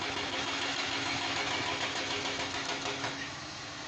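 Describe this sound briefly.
Diesel engines of hydraulic excavators working a rock face, running hard with a fast, even pulsing.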